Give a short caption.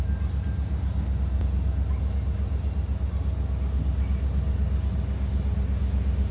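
Diesel freight locomotives approaching, their engines giving a loud, steady low rumble under a constant hiss.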